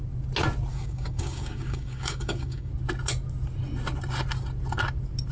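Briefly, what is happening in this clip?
Small metallic clicks and taps of an L-shaped Allen key working loose the bolts on a motorcycle exhaust cover.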